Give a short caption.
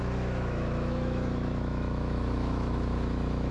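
Radio-controlled lawn mower's small engine running steadily as the mower drives away and comes back.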